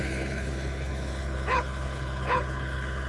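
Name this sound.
snowmobile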